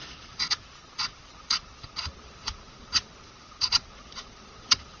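Hobby knife blade nicking and shaving flash off a small plastic model-kit pulley, a run of faint, sharp little clicks about twice a second, unevenly spaced.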